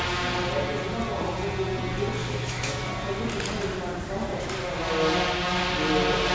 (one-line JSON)
{"title": "Lyon, La Friche R.V.I., guided visit, electric saw", "date": "2010-07-07 17:00:00", "description": "Visit of la Friche RVI, a disabled factory where more than 300 artists live and work. By the end of july 2010 this place will be closed by local authorities.", "latitude": "45.75", "longitude": "4.88", "altitude": "181", "timezone": "Europe/Paris"}